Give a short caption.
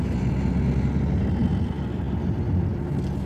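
Car driving on city streets, heard from inside the cabin: steady engine and tyre rumble.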